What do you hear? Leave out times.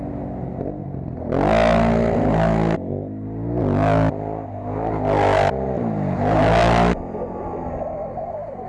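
Racing quad bikes (ATVs) revving hard and passing close one after another, the engine pitch climbing under throttle and dropping between gears.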